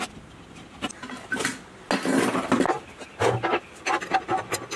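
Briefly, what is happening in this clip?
Steel socket wrench clinking and scraping on the bolts of an old diesel engine as nuts are loosened for disassembly.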